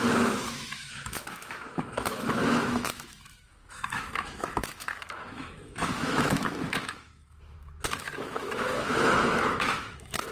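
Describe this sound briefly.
Cardboard box and packaging being opened by hand: irregular bursts of rustling, crackling and tearing, with scattered sharp clicks and knocks.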